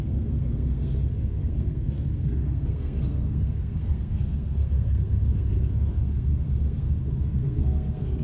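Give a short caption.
Freight train of boxcars and covered hopper cars rolling past a level crossing, a steady low rumble heard from inside a car.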